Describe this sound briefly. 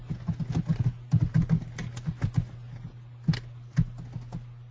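Typing on a computer keyboard.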